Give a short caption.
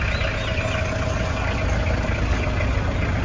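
Safari jeep's engine idling steadily with the vehicle stopped.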